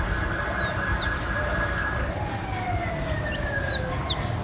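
Small birds give short, high, falling chirps several times over a faint low rumble. Behind them a long, steady distant tone runs until about halfway through, then gives way to a slowly falling one.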